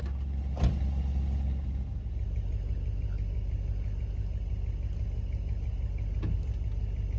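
Motorhome engine running with a steady low rumble as it tows a car on a strap. A sharp knock sounds about half a second in.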